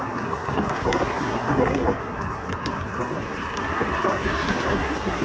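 Steady road traffic noise from passing cars, mixed with wind on the phone's microphone.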